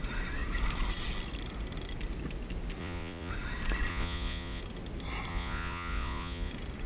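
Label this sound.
water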